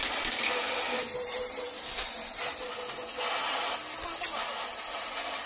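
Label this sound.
gas torch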